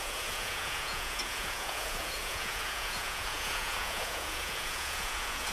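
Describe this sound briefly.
Meat and potatoes sizzling loudly and steadily in a hot cast-iron kazan over a wood fire, as freshly added food fries and is stirred.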